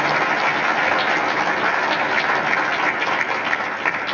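Audience applauding steadily: a full round of many hands clapping.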